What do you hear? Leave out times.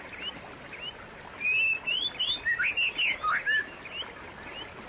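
Small birds chirping, short notes repeated over and over with quicker runs of chirps now and then, over a steady trickle of flowing water.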